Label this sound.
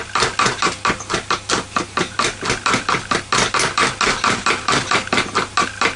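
gear train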